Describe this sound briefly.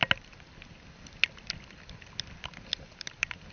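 Wind and sea noise on a small fishing boat in rough water, with irregular sharp ticks and knocks throughout.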